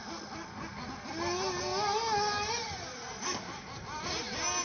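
Small nitro engine of a 1/8-scale RC buggy revving, its pitch rising and falling several times as the car accelerates and slows around the track.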